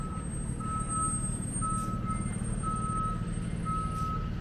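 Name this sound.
backup alarm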